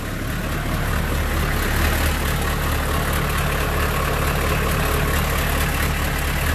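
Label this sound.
diesel engine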